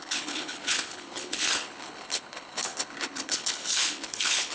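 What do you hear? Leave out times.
The dry, papery outer skin of a brown onion being cut and peeled off with a kitchen knife: irregular crackling, tearing rustles that come in short strokes one after another.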